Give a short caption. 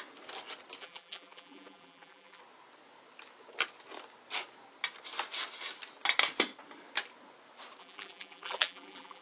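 Irregular small clicks and taps of hand tools and parts being handled while desoldering a cassette recorder's circuit board.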